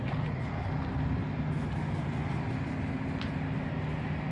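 Steady low hum of an idling motor-vehicle engine.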